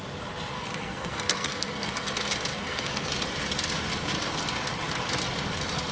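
N gauge model train, a Graham Farish Class 47 locomotive with Mark 2 coaches, running along the layout track: a steady rolling whirr with many light clicks, louder from about a second in.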